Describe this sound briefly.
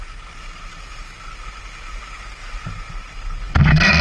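Skis sliding over groomed snow, heard as a steady low rumble and hiss of wind on the camera microphone.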